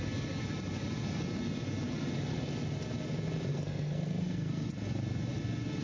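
A motor running steadily with a loud low rumble.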